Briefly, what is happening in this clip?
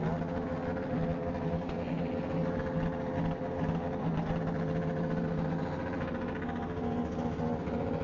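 Many motorcycle engines idling and revving together in a large crowd of bikes.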